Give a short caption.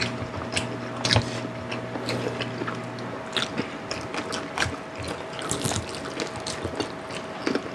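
Close-up eating sounds of two people eating fried milkfish and rice with their hands: scattered wet clicks and smacks of chewing and finger-licking, with fingers picking food off glass and ceramic plates, over a faint steady hum.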